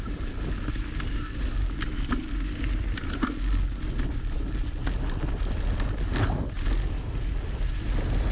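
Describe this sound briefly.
Wind buffeting a handlebar-mounted action camera's microphone as a mountain bike rolls along a leaf-covered dirt trail, with scattered clicks and rattles from the bike over bumps.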